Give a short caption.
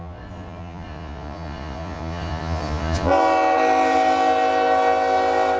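A GE ES44AC freight locomotive's five-chime Nathan K5-series air horn sounds the grade-crossing signal: long, long, short, long. The diesel engine rumbles underneath as the locomotive approaches. After the last blast the freight cars roll past with a steady rumble.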